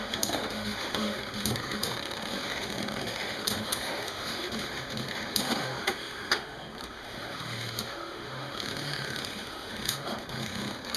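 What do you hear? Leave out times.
Two metal Beyblade spinning tops whirring on the plastic floor of a Beyblade stadium, broken by sharp clacks of impacts as they hit.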